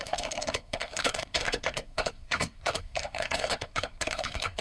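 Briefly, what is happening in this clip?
Computer keyboard typing: rapid, continuous keystrokes with only brief breaks.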